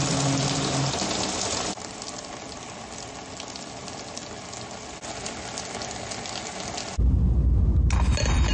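Shower water spraying onto the shower floor, a steady hiss that turns quieter about two seconds in. Near the end it gives way to a low rumble with a few sharp clicks.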